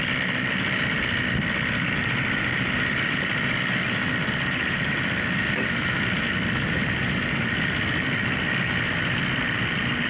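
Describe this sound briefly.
Small outboard motor on an aluminium fishing skiff.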